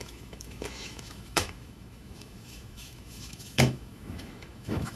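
Baseball trading cards being handled: faint sliding with a few short taps as cards are flipped and stacks set down, the loudest tap just before four seconds in.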